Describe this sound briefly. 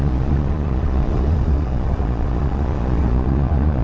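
Steady low rumble of a Jeep driving on a wet road, its engine and tyres running.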